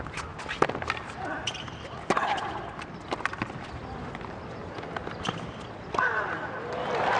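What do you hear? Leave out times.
A tennis rally on a hard court.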